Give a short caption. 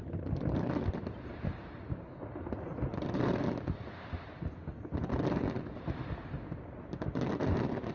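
Aerial fireworks display.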